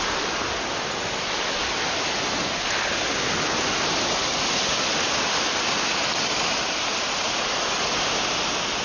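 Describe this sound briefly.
Small sea waves breaking and washing up on a sandy shore. The steady hiss of surf swells and eases in slow waves.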